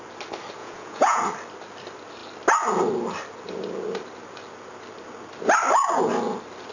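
Small dogs barking in play: four sharp barks, the last two close together, with low growling in between.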